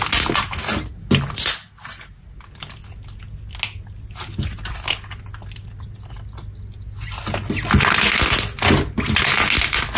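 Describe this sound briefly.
Hands squishing and stretching a clear jelly cube slime.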